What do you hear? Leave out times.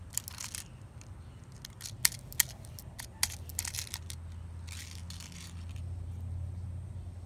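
White plastic BBs being pushed into an airsoft pistol magazine with a speed loader: irregular sharp clicks and short rattling, scraping runs as the BBs snap past the feed lips.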